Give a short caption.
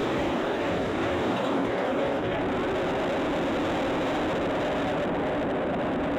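Loud, steady roar of aircraft engines, overloading the microphone, with no clear rise or fall.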